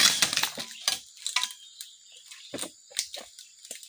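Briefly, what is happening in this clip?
Oil palm harvesting chisel (dodos) on a long pole being jabbed into the tough frond bases of an oil palm: irregular chopping and cracking strikes. Between them come longer rustling, crashing stretches as cut fronds tear loose and fall.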